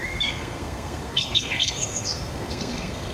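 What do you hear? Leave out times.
Evening songbirds singing.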